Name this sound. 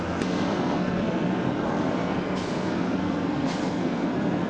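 factory machinery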